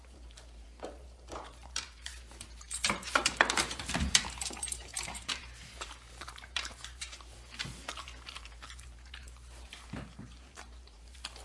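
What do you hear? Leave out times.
Dogs chewing and crunching marrow-filled biscuit treats.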